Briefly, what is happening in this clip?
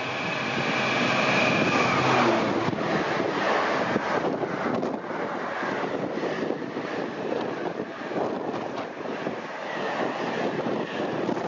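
GBRF Class 66 diesel freight locomotive approaching and passing at speed.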